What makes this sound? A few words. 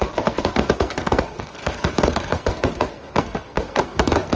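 fireworks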